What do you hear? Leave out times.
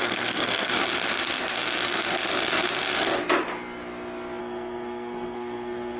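A handheld power tool runs in two bursts.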